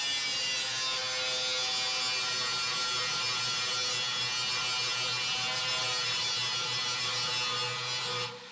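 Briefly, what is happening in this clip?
Corded angle grinder cutting slits into the steel wall of a half 55-gallon drum: a loud, steady grinding whine.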